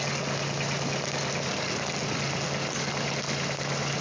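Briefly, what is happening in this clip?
Kubota tractor's diesel engine running steadily as the tractor drives up, growing a little louder.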